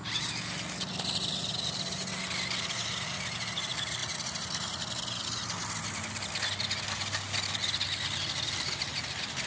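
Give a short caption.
Small electric motor and gears of a toy RC rock-crawler buggy running steadily.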